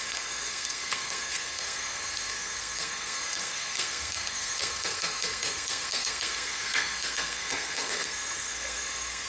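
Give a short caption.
Painter's tape being peeled off a truck's rocker panel from along a bead of fresh seam sealer: scattered faint crackles.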